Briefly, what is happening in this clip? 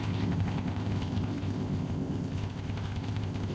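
Drag-racing pickup engines.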